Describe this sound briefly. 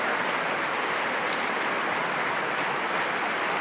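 Steady, unbroken applause from a large audience filling a concert hall, with no rhythmic clapping.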